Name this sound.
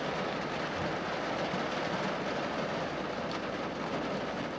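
rain, poultry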